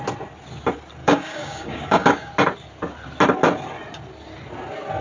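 Kitchen utensils knocking and clinking: about eight sharp, irregular knocks, some in quick pairs, with a brief ring after some of them.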